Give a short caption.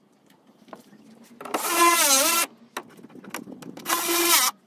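Power drill-driver running in short bursts, about eight in all, its motor whine sliding up and down in pitch as it drives the screws of a plastic engine undertray home.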